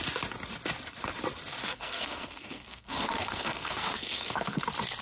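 Toy packaging being handled and torn open, with irregular crinkling and rustling.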